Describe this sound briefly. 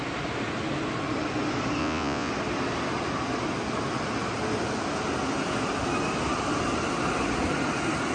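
Santiago Metro NS-93 and NS-16 trains running through an underground station. A steady rumble of train noise carries a whine that slowly falls in pitch.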